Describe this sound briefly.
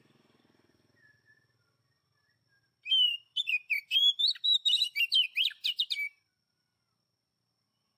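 Oriental magpie-robin singing in five loud bursts of rapid, varied notes.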